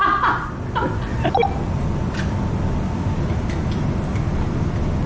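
A steady low rumble of room noise, with a few faint light clicks of chopsticks against a metal bowl as eggs are beaten. A man's laughter trails off at the start.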